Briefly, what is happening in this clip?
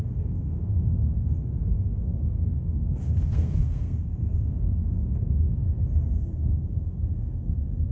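Low, steady rumble that swells and eases unevenly.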